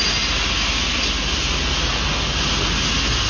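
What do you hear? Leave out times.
Multiblade circular rip saw cutting a board as feed rollers carry it through the blades: a loud, steady sawing noise over a low machine hum.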